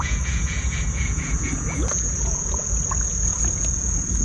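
Night insects trilling steadily at a high pitch, with a few faint short chirps and ticks over a low steady rumble.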